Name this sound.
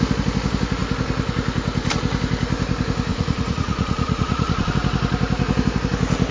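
motorcycle engine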